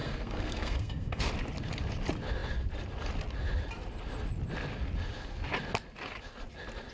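Mountain bike rolling fast down a dirt trail: loud tyre rumble and rattling of the bike, with wind buffeting the microphone. There is a sharp clack about five and a half seconds in, after which the rumble gets quieter as the bike slows.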